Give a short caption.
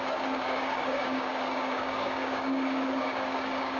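Electric countertop blender grinding soaked red lentils (masoor dal), with very little water, into a thick paste, its motor running steadily.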